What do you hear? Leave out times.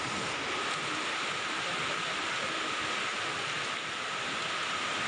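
Heavy rain mixed with hail pouring down in a hailstorm, a loud steady rushing hiss without a break.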